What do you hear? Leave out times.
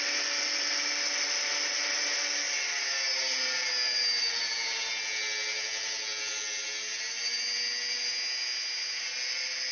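Metabo angle grinder with a cut-off disc starting up and cutting through square steel tubing. It runs steadily.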